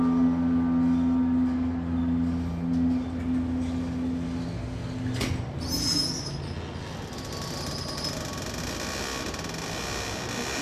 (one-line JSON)
{"title": "Veletrzni palac, PQ exhibition", "date": "2011-06-24 00:20:00", "description": "walk around the Prague Quadrienale exhibition at the Veletrzni palace, where is the National Gallery collection of modern and contemporary art.", "latitude": "50.10", "longitude": "14.43", "altitude": "216", "timezone": "Europe/Prague"}